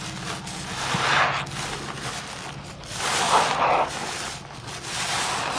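Sudsy sponge squeezed and wrung by rubber-gloved hands over a bowl of foamy water: wet squelching with water and foam running back into the bowl, in three swells about two seconds apart.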